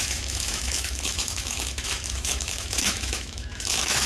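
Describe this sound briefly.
Plastic packaging crinkling and rustling as the contents of a diamond painting kit are taken out.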